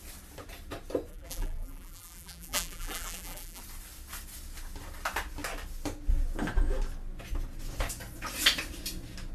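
Clear plastic shrink-wrap crinkling and crackling in irregular bursts as it is pulled off a hardback watercolour sketchbook, then the book's stiff cotton-paper pages rustling as they are handled near the end.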